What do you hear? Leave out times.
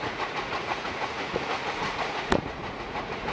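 Steady running noise of a moving train with wheel clatter, broken by a few sharp clicks.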